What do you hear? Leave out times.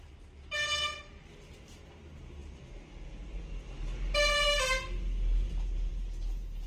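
Vehicle horns honking.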